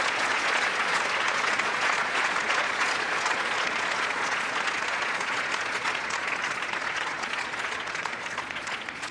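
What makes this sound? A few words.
applause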